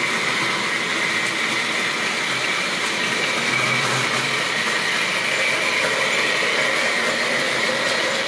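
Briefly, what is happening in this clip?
Model railway locomotive running on the layout with a train of goods wagons: the steady whine of its small electric motor over the running noise of wheels on track.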